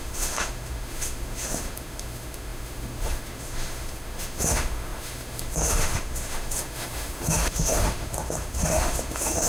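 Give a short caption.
Hands rubbing and scrunching damp glutinous rice flour mixed with mugwort against a stainless steel bowl.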